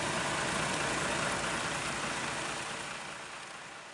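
Steady vehicle engine noise mixed with a broad rushing sound, fading away near the end.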